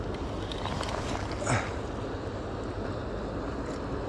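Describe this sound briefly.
Water lapping and sloshing against shore rocks, with scattered knocks and the handling of a spinning rod and reel being cranked.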